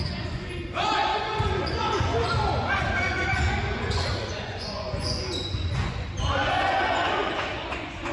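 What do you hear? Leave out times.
Basketball game in a large gym: a basketball dribbled and bouncing on the hardwood court with repeated thuds, under players' voices and shouts that echo in the hall.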